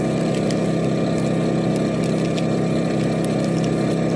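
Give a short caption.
An engine running steadily at an even idle, a constant low drone that does not rev. A few faint ticks of a seasoning packet being handled sound over it.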